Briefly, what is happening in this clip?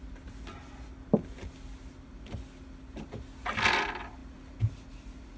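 Cloth wiping the plastic floor of a refrigerator compartment: soft rubbing swishes.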